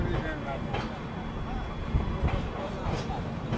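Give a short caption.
LHB passenger train coach rolling slowly along a station platform: a steady low rumble and hum with occasional clicks and knocks from the wheels.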